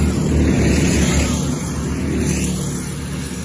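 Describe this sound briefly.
Dirt-track racing karts with Predator small single-cylinder engines running laps.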